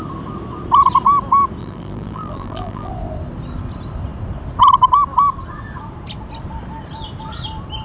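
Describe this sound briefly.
Zebra dove (perkutut) singing.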